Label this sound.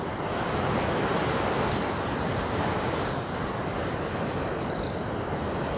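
wind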